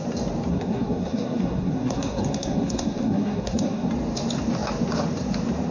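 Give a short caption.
Scattered light clicks at a computer, some in quick clusters, over a steady low hum.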